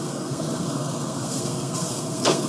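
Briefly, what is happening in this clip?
Thick-cut ribeye steaks sizzling on the grate of a Pit Boss pellet grill over open flame at searing heat.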